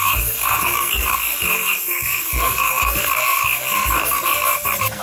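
Frogs croaking in a fast run of repeated pulses, about three or four a second, that stops suddenly near the end.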